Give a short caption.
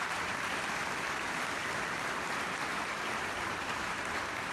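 A congregation applauding with dense, steady clapping that starts suddenly.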